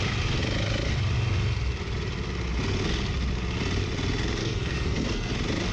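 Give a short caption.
Husqvarna 701's single-cylinder engine: the bike comes toward and past.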